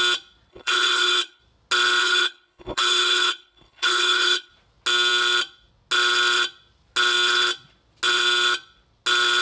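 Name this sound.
alarm horn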